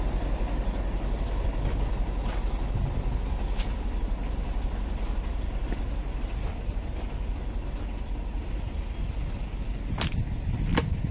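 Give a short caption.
Old Scania truck's diesel engine running as it pulls a long trailer at low speed, gradually getting quieter.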